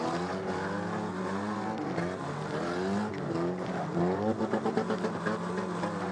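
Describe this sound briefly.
A stock car's engine heard from inside its cabin, revving hard with its pitch rising and falling again and again as the driver accelerates and lifts around the track.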